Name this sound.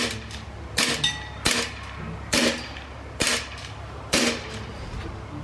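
BB pistol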